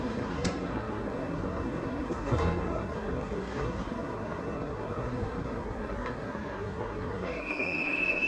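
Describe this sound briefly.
Electric train's running rumble heard from inside the car, dying away as the train brakes and comes to a stop at a station platform.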